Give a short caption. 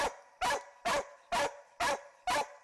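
A mountain cur barking treed at the foot of a tree, the tree bark of a squirrel dog.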